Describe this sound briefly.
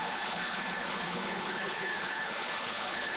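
Handheld electric leaf blower running steadily: a loud, even rush of air with a high whine from the motor and fan.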